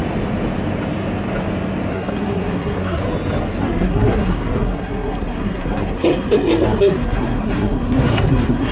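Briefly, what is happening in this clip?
Road noise inside a moving vehicle's rear cargo area: a steady low rumble of engine and tyres.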